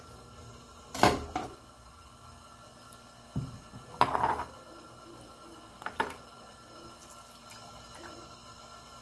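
A lime being cut with a knife and handled on a granite countertop: a few separate sharp knocks on the stone, the loudest about a second in. Near the end, lime juice dripping into a glass of water.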